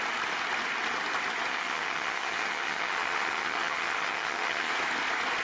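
Concert audience applauding, a dense, steady clapping that holds even throughout.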